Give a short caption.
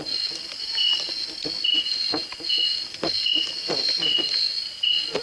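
Night insects calling: a steady high trill.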